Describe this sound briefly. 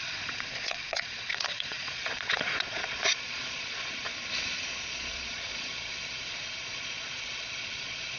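Steady hiss.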